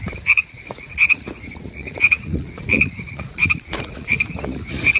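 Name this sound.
frogs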